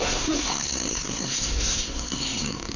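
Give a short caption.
Spinning reel being cranked as a hooked trout is reeled in, with water sloshing and splashing from the fish at the surface.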